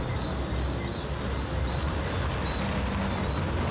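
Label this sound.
vehicle engine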